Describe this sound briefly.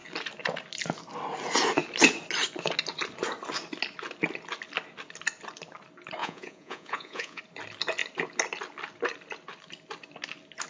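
Close-miked wet chewing and lip-smacking of a person eating rich, fatty braised beef large intestine (daechang) with kimchi. It is a dense run of small squelching clicks and smacks.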